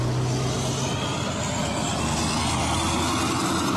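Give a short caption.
Scania R500 truck's V8 diesel, breathing through upright straight exhaust stacks, passes close by loudly.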